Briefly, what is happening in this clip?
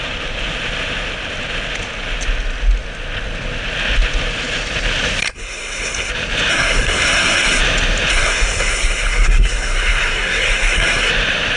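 Mountain bike descending a dirt forest trail at speed, recorded on a helmet camera: a steady rush of wind buffeting the microphone mixed with tyre and bike rattle over the rough ground, with low thumps from bumps.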